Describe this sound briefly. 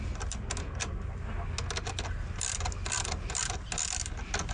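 Socket ratchet wrench clicking in short runs as it tightens the terminal clamp nut on a car battery.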